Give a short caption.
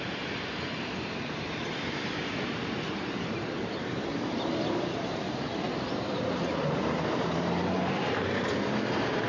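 Road traffic on a nearby road.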